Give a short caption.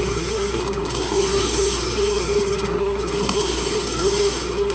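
Wood lathe running with a steady motor whine while something is held against the spinning ash workpiece, making a hissing rub that breaks off briefly now and then.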